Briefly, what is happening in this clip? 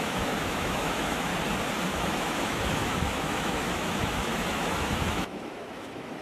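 Mountain creek rushing over boulders in a small cascade: a steady, loud rush of white water.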